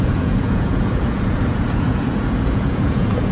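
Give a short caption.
Car driving on a street, heard from inside the cabin: a steady low rumble of engine and road noise.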